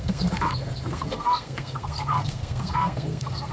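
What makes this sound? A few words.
chicken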